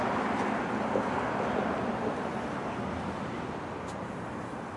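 Steady traffic noise from passing road vehicles, easing off gradually toward the end.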